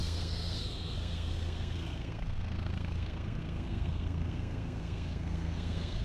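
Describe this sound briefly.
A steady low engine drone, with a rushing hiss over it that swells and fades.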